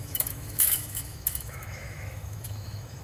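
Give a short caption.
A metal tape measure rattling and clicking as its blade is pulled out and held against a stacked woodpile, with a few sharp taps over a steady low hum.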